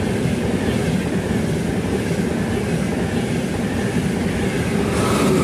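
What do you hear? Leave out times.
A regional passenger train.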